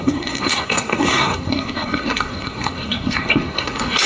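Close-miked eating sounds: biting into and chewing crispy fried prawns, with wet crackles and clicks throughout and one louder crunch about four seconds in.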